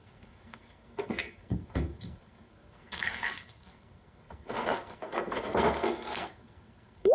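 Hands unpacking a kitchen faucet box: plastic wrapping crinkling and rustling in several bursts as parts are lifted out and set down, with a sharp knock near the end.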